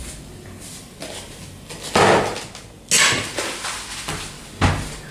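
Three loud knocks and thumps about a second apart, from a person sitting down at a wooden table and setting a cardboard food cup down on it.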